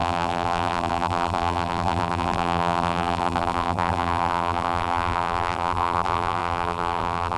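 Steady outdoor background noise: an even hiss with a low, fluttering rumble of wind on the microphone, and no distinct events.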